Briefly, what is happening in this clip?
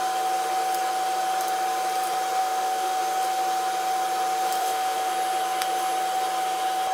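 Steady whirring hum of an electric motor or fan.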